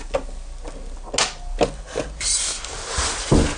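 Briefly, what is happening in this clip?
Handling noises as a computer monitor's stand is fitted to the back of the panel: rustling of the foam tray and protective sheet.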